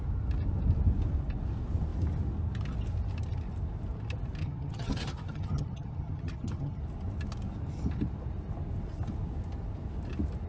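Subaru driving off-road through deep snow, heard from inside the car: a steady low rumble from the engine and drivetrain, with scattered clicks and knocks as the car rides over the rough snow, and a brief scraping noise about four and a half seconds in.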